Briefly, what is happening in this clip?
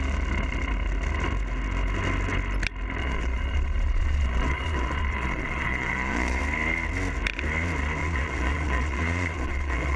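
2022 Husqvarna TE300i's fuel-injected single-cylinder two-stroke engine running and revving up and down repeatedly as the dirt bike is ridden, heard from a camera mounted on the bike, with heavy wind rumble and an occasional knock.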